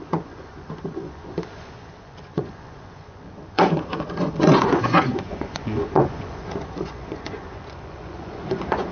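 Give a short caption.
Handling noise from a Ford oval emblem being worked by hand close to the microphone: scattered light taps, clicks and scrapes.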